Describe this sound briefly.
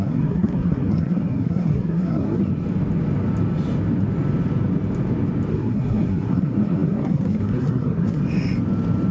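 Steady running noise inside the cabin of a 200 series Shinkansen travelling at speed: an even low rumble and rush, with a faint steady whine above it.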